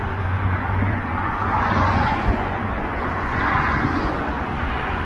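Steady rushing noise of passing vehicles, swelling about one and a half seconds in and again about three and a half seconds in.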